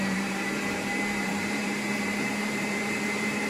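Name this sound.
stand mixer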